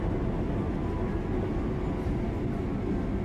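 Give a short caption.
Keihan electric commuter train standing at the platform, its onboard equipment running with a steady low hum and rumble.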